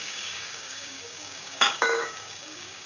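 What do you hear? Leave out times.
Fried parshe (gold-spot mullet) fish sliding into boiling tomato gravy in a steel kadai: a loud sizzle that starts at once and slowly dies down.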